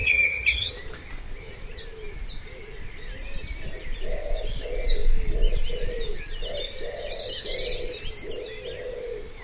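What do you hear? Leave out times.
Background nature ambience of birds chirping, with repeated rapid high trills over a steady background hum.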